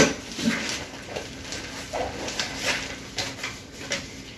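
Brown flooring paper and plastic sheeting rustling and crinkling as it is handled, in scattered crackles over a faint steady hum. A brief vocal sound right at the start is the loudest moment.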